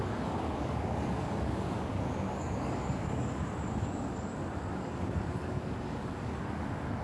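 Steady road traffic noise: cars and other vehicles passing on a multi-lane city street, an even rush without distinct events.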